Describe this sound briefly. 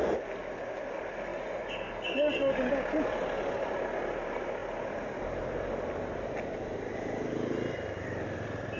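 Street and traffic noise from a bicycle ride along a wet road.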